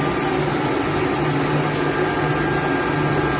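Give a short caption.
Charcoal briquette screw extruder running steadily, its motor turning the auger that forces charcoal out through the square die as a continuous log.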